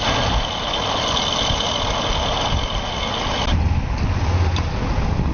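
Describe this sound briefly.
Metal lathe turning a threaded metal boss: the cutting tool takes a cut with a steady high whine over the machine's running noise.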